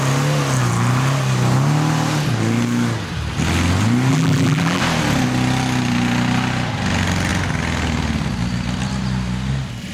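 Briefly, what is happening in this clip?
Volkswagen Beetle's air-cooled flat-four engine pulling away and revving up and down again and again as the car works through a trials section.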